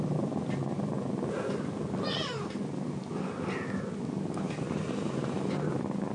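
Kitten purring steadily, with two short high mews that fall in pitch, about two and three and a half seconds in. A faint click comes right at the start.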